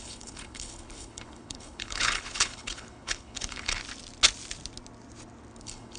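Brown butcher paper crinkling and rustling as raw ribeye steaks are seasoned, lifted and turned over on it, with a single sharp tap a little over four seconds in.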